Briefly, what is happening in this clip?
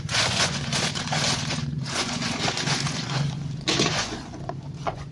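Plastic courier pouch crinkling and tearing as a parcel is cut open with a box cutter and unwrapped.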